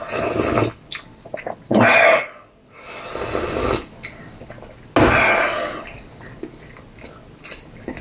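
A person slurping soup from a bowl held to the mouth, three noisy slurps about a second and a half apart. About five seconds in comes a single sharp click, the loudest moment, followed by faint chewing.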